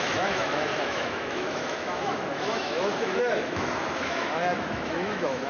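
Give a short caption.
Many high-pitched young voices shouting and chattering over one another in an ice arena, none clearly picked out.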